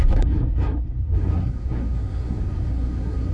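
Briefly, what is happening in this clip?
CAT 314 excavator's diesel engine running steadily under work, heard from inside the operator's cab.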